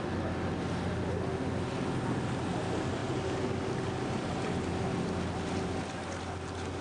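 Passenger boat's engine running with a steady drone, water rushing along the hull and wind buffeting the microphone. The engine note eases and drops about five and a half seconds in.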